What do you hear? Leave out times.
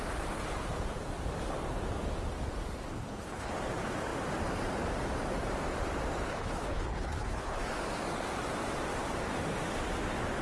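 Ocean surf breaking and washing up the sand, a continuous rushing noise, with wind buffeting the microphone as a low rumble.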